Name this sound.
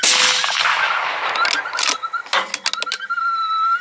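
rifle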